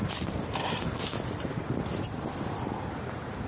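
Dry leaves and twigs crunching and rustling in short irregular spells as someone steps and pushes through leaf-littered scrub, over a steady low background rumble.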